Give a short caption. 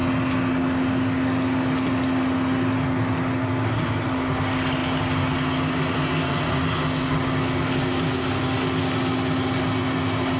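Motorised drain-cleaning machine running steadily as its cable works inside a blocked drain pipe, a constant motor drone with one low steady hum.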